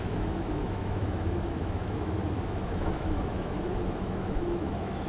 from/behind window, Mladinska, Maribor, Slovenia - hot quietness
summer afternoon with 40˚, doves, dry leaves ...